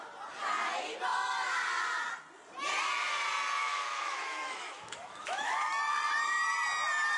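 A cheerleading squad of young girls shouting in unison in short rhythmic bursts. After a brief pause about two seconds in, they break into long, high-pitched group cheering and screaming.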